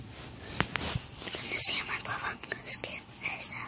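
A child whispering close to the microphone, breathy and unvoiced, with a few sharp hissing sounds in the middle and near the end.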